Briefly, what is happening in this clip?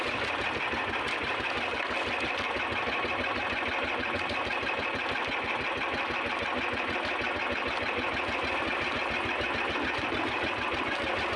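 Small outrigger boat's engine running steadily at idle, with a fast, even chugging beat.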